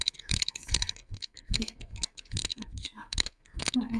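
Sneakers stepping quickly in place on an exercise mat: a quick, uneven patter of light footfalls, about four a second.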